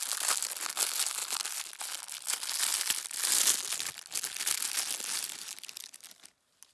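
Clear plastic wrapping crinkling and rustling in the hands as it is pulled open from around a roll of lace. The crackle stops and it goes quiet near the end.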